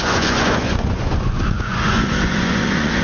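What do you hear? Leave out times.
Racing kart's two-stroke engine revving hard at race speed, its note dropping and building again several times as the kart slows for corners and accelerates out.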